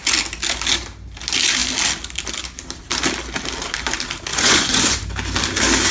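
Wrapping paper being pulled and crumpled off a gift box by hand, in irregular rustling, crinkling bursts.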